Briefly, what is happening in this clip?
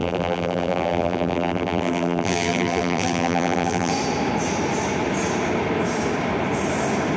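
Madrid Metro series 9000 train pulling out and accelerating. Its traction motors whine, rising slowly in pitch, over loud running noise.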